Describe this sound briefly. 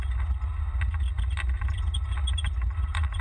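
Golf cart driving, heard from a camera mounted on the cart: a loud low rumble of wind and vibration with scattered rattles and knocks.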